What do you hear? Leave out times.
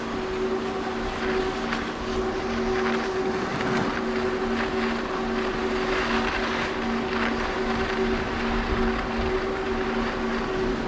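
Skis sliding and scraping over snow with wind noise on the microphone, the rush swelling several times, over a steady low hum.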